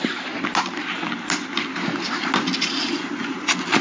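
A plastic Blu-ray case and its cardboard slipcover being handled: four sharp clicks and taps of plastic, spaced under a second apart, then a few lighter ones near the end.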